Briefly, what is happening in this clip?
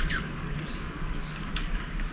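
Small songbirds chirping and calling, many brief high chirps with a few quick runs of buzzy repeated notes.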